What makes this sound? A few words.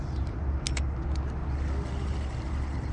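rumble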